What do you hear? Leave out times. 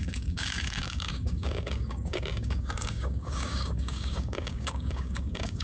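Grilled crab being eaten: the shell is cracked and pulled apart by hand, and the crab is crunched and chewed, giving many small crackling clicks. A steady low hum runs underneath.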